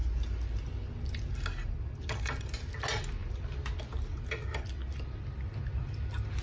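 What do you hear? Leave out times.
Mouth sounds of eating fried fish and rice: chewing and lip smacking close to the microphone.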